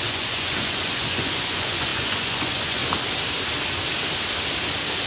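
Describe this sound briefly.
Steady hiss of rain during a drive, with a few faint ticks.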